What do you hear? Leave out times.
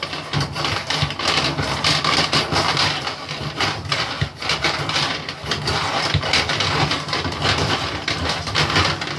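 Flat steel mainspring from a Cecilian two-spring phonograph motor being wound by hand into its barrel: continuous scraping and rapid clicking as the steel coils slide over each other and against the barrel.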